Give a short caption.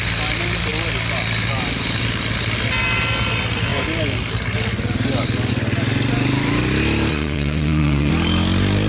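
An engine running with a steady low hum.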